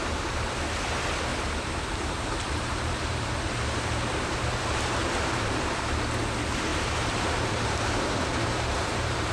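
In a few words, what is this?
sea waves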